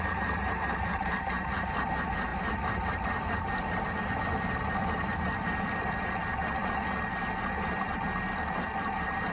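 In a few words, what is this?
food processor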